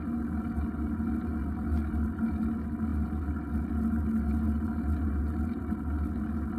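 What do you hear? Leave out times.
Steady low rumble of wind on the microphone and road noise from a bicycle riding along a paved road.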